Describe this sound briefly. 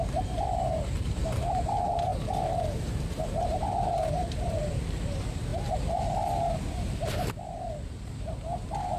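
Spotted doves cooing.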